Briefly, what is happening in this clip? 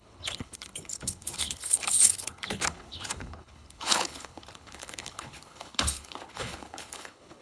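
A train passing at a level crossing.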